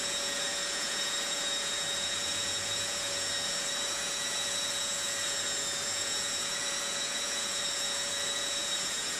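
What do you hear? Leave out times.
Festool Planex long-reach drywall sander sanding a plasterboard ceiling, with its hose-connected dust-extractor vacuum running: a steady, even whine.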